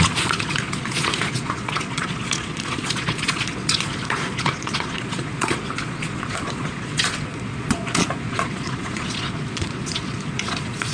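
Pembroke Welsh corgi crunching and chewing a piece of deer bone: a steady run of sharp cracks and clicks, with two louder snaps close together about seven and a half seconds in.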